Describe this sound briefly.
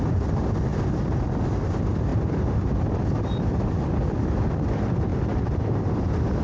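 Scooter being ridden on city roads: a steady, unbroken rush of engine, tyre and wind noise with no distinct events.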